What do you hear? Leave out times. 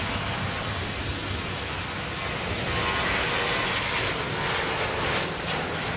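Boeing 737-800's CFM56 turbofan engines spooling up for takeoff.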